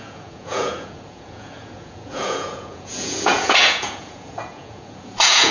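Heavy, forced breaths of a man straining through dumbbell reverse flyes, one hissing exhalation roughly every rep, late in a long 50-rep set. The breaths come harder toward the end, with a sharp, loud one near the end.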